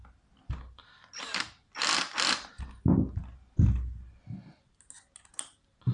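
Handling sounds from a cordless drill and a second drill fitted with a long screwdriver bit: a string of separate clicks, knocks and short scraping bursts, the two loudest a little after one and a half seconds in.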